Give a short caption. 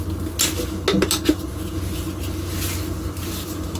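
Plastic parts of a mini cordless vacuum cleaner being handled and fitted together: scattered clicks and knocks, a dozen or so, over a steady low hum.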